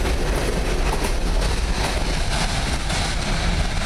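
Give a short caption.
Freight train of refrigerated boxcars rolling past at close range: a steady clatter of steel wheels over the rails.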